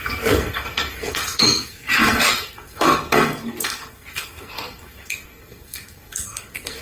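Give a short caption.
Metal spoons and chopsticks clinking and scraping against ceramic bowls and a frying pan.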